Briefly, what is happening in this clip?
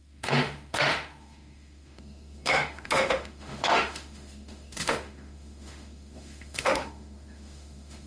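Kitchen knife dicing fresh pineapple into cubes on a plastic cutting board: irregular sharp chops of the blade hitting the board, some in quick runs and others spaced out with short pauses.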